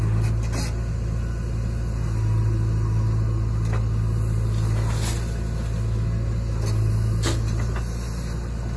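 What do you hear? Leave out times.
JCB backhoe loader's diesel engine running steadily under hydraulic load as the backhoe arm digs soil, with a few brief knocks and scrapes from the bucket.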